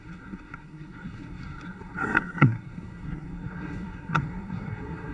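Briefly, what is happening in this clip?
Blokart land yacht rolling at speed over hard sand. The wheels and frame make a steady rushing rumble, with wind on the microphone and scattered sharp clicks and knocks from bumps, and it grows louder as the cart picks up speed.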